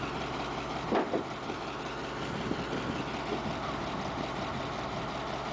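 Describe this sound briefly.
Pickup truck engine idling steadily.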